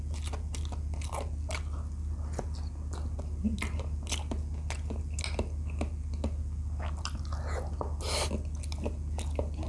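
A person chewing and biting fried tilapia with rice and vegetables close to the microphone: wet chewing with many short, sharp crunches and mouth clicks, over a steady low hum.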